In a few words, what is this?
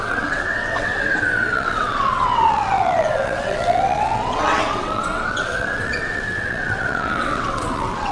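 siren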